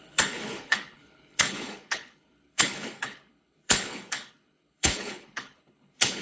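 Hammer blows on a rusty 1995 Mustang front spindle and rotor assembly: seven sharp metal strikes about a second apart. Most are followed by a lighter knock, and each rings briefly.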